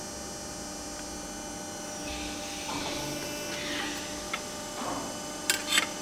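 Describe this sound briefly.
Morgan Rushworth CNC press brake running with a steady hum while a 2 mm mild steel part is folded, with short thuds and sharp metallic clicks as the sheet is placed against the tooling and back gauge.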